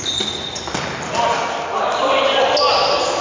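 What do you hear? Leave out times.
Indoor futsal play: the ball being kicked and bouncing on the hard court, with several short high squeaks of shoes on the floor and players' shouts, all echoing in a large sports hall.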